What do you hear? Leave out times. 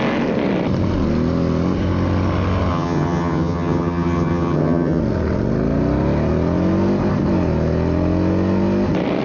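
Harley-Davidson Milwaukee-Eight V-twin bagger engines at full throttle on a drag-strip run. The revs climb and fall back again and again as the rider shifts up through the gears, and the sound jumps abruptly several times.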